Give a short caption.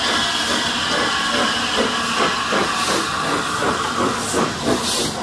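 LNER A3 Pacific steam locomotive 60103 Flying Scotsman hissing steam steadily as it approaches at low speed.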